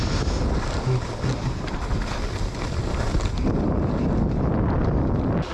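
Wind buffeting the microphone with a steady, loud rush, mixed with the hiss of skis sliding over snow on a downhill run.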